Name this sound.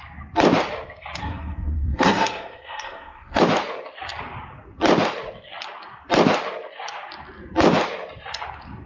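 pistol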